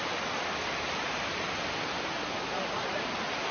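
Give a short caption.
Fast mountain river rushing over rocks and boulders.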